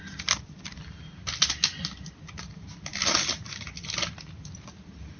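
A trading-card booster pack wrapper being torn open and crinkled in a few short bursts. The loudest tear comes about three seconds in.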